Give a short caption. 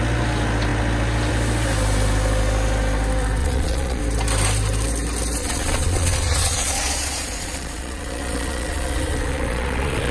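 Mini excavator's diesel engine running steadily under working load, with gravel crunching and shifting under the bucket now and then as it digs and loads a truck.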